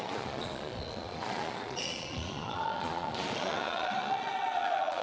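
Squash rally in a large hall: the ball struck by rackets and smacking off the walls, with court shoes squeaking on the floor. The rally ends partway through, and a person's voice calls out near the end.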